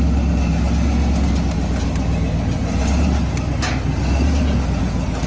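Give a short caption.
Off-road 4x4's engine running steadily as it drives a rough dirt trail, a continuous low drone.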